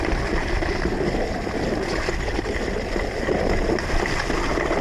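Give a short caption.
Yellow plastic alpine slide sled running down a concrete track: a steady rumbling scrape of the sled on the concrete.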